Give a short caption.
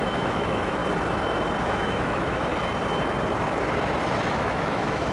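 Steady distant engine rumble with no changes, over which a faint, constant high whine holds.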